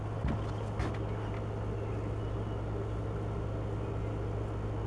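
Steady low hum of background room noise, with two light knocks in the first second or so as a cardboard trading card is picked up and handled.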